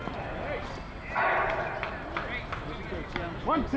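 Softball players calling out to one another across the field, with one loud shout about one and a half seconds in and more calls near the end.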